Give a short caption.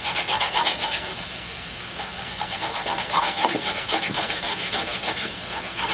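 A red abrasive scuff pad rubbed back and forth by hand over a car's sheet-metal rocker panel, a quiet steady scratching. It is scuffing the metal so that primer will stick and the paint won't peel.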